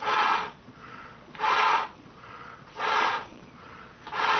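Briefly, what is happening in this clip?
A person blowing up clear balloons by mouth.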